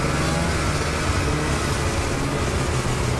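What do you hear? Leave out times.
Snowmobile engine running underway, heard from aboard a moving sled, its pitch climbing and dropping again and again as the throttle changes, over steady rushing noise.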